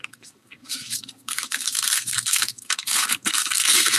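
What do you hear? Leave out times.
Classics football card packs being torn open one after another.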